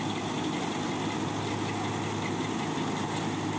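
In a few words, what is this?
tractor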